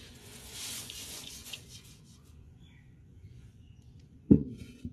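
Roasted peanuts poured from an aluminium pot into a steel basin of rice flour: a hissing rush of sliding, pattering nuts for about two seconds, then quieter. A little before the end, a single sharp knock with a short ringing tail, the loudest sound.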